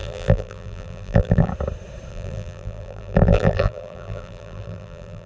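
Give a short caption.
Outdoor shoreline noise: a low wind rumble on the microphone with irregular knocks and rustles.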